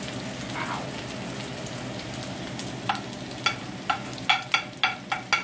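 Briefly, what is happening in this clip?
Diced pork for sisig frying with a steady sizzle in a nonstick frying pan while a wooden spatula stirs it, with runs of quick clicks and scrapes from the spatula against the pan.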